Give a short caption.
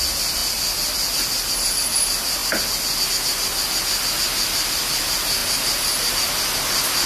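Crickets chirping steadily in a high, evenly pulsing trill.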